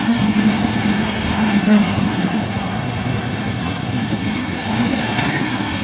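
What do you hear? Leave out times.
Deutsche Bahn Intercity passenger coaches rolling along the platform, their wheels running on the rails with a steady noise and no break.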